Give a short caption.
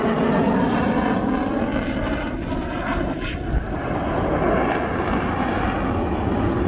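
Fighter jet flying past, its engine loud and continuous.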